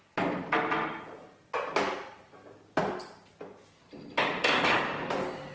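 Irregular sharp metal clanks, about a dozen in loose clusters, each with a short ring, as angle grinders are hung on and knock against a bent steel-rod wall rack. The loudest clanks come about four and a half seconds in.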